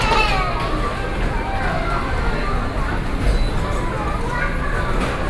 Walking around the shopping mall, Binaural recordings, Zoom H4n+ Soundman OKM II